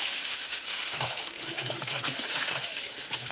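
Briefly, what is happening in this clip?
Water gushing from the spout of a hand-operated well pump.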